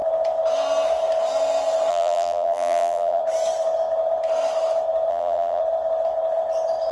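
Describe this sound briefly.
Small electric motors and plastic gearboxes of a Huina 1569 RC bulldozer: a steady high whine, with shorter, lower motor whines starting and stopping and light clicks and clatter as the tracks and blade work.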